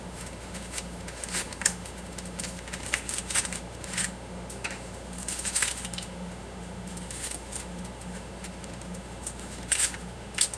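Paper cupcake liners being pulled from a new pack and separated, with soft crinkling and scattered light clicks, the loudest a little before the end.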